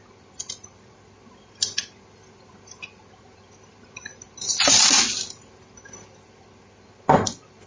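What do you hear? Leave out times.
Scattered kitchen handling noises as seasoning is handled over a plastic tub of chicken.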